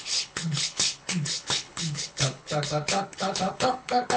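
A person beatboxing: a steady rhythm of sharp mouth clicks with low vocal booms, joined by short pitched vocal notes from about halfway.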